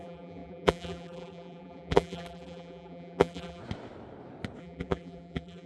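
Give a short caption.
Small aerial fireworks launched in quick succession.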